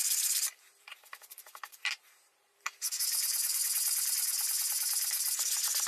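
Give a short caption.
Metal hand-plane parts being lapped flat on sandpaper over a granite slab: five bouts of steady, fast back-and-forth scrubbing hiss, with short pauses of small clicks and knocks as the part is lifted and repositioned.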